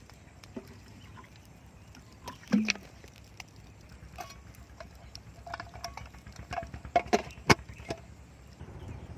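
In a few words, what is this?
cooking pot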